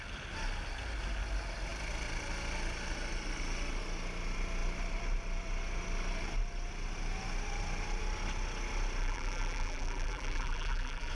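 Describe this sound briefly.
Go-kart engine running hard on track, its note rising and falling with the throttle.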